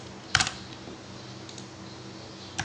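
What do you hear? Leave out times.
A few scattered keystrokes on a computer keyboard.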